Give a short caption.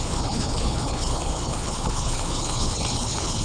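Aerosol can of Flex Seal liquid rubber sealant spraying, hissing and spitting in quick crackling runs.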